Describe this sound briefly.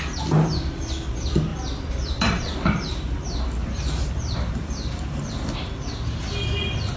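Stone pestle knocking and grinding in a stone mortar, pounding chili for a salt dipping sauce.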